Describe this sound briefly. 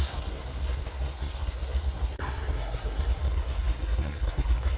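Freight train with diesel locomotives moving slowly through a rail yard, giving a heavy, steady low rumble.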